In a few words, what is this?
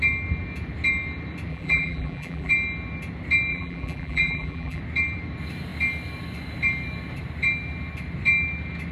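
train bell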